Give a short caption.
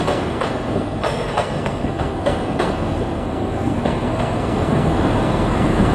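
JR Kyushu 817 series electric multiple unit rolling through yard tracks, its wheels clattering over rail joints and points in irregular clicks.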